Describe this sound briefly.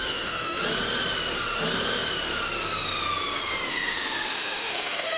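Electric drive motor and drivetrain of a 1/5-scale RC short-course truck on 8S power, wheels spinning freely off the ground.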